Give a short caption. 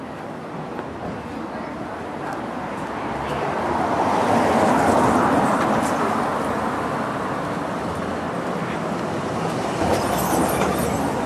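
Street traffic: cars driving past on a narrow street, over a steady traffic rumble.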